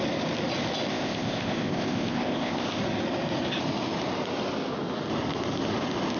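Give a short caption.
Two handheld butane torches firing together, a steady loud flame noise as they sear the tops of nigiri sushi.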